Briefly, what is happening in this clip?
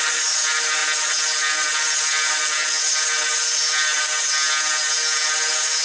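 Angle grinder driving a diamond core drill bit dry into a hard ceramic tile: a loud, steady motor whine over gritty grinding hiss.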